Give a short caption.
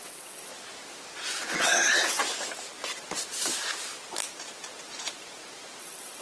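Pages of a large hardcover book being turned one after another: a string of short papery swishes and rustles.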